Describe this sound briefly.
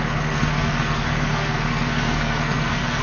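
Toyota Corona ST171's 2.0-litre 16-valve EFI four-cylinder engine (3S-FE) idling steadily, which the owner takes as a sign it still runs and vibrates well.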